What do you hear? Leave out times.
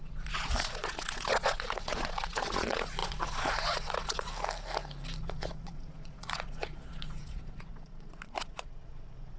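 Crunching and crackling of objects being crushed under a slowly rolling car tyre, in two long spells of dense snaps with a short lull between, over the steady low hum of the car's engine.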